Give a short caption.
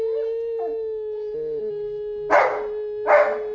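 Labrador retriever howling in reaction to its owner's weeping sounds.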